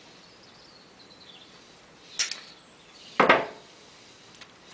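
Two short metallic clatters of small hand tools being handled and set down on a concrete floor, the second the louder, followed by a light click near the end.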